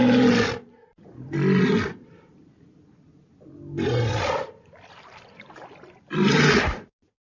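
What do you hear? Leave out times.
Walrus calling.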